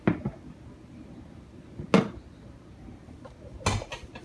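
Light knocks and clicks of a clear plastic enclosure and the keeper's hands or tool being handled: two quick taps at the start, a sharper knock about two seconds in, and a short flurry of taps near the end.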